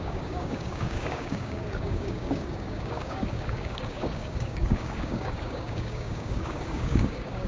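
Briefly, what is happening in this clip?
Wind rumbling on the microphone and water noise aboard a Venetian rowing boat under oar.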